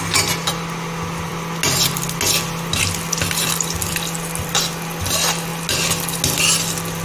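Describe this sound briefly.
Steel spoon stirring garlic cloves and cumin seeds in hot oil in a non-stick kadai, clicking and scraping against the pan at irregular intervals over a light sizzle. A steady low electrical hum, from the induction cooktop, runs underneath.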